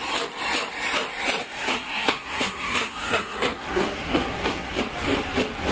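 LNER A4 Pacific 60007 Sir Nigel Gresley, a three-cylinder steam locomotive, working past with a quick, even beat of exhaust and hissing steam from its cylinder drain cocks. About three and a half seconds in, its coaches follow, and a low rumble of wheels on the rails takes over.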